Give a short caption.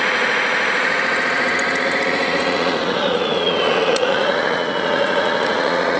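Engine sound of an RC Liebherr 741 crawler dozer model, its pitch sinking and climbing again in several swells as it drives.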